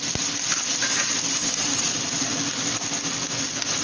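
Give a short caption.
Chopped garlic and onion sizzling steadily in hot oil in a stainless steel pot, stirred with a utensil that knocks lightly against the pot now and then.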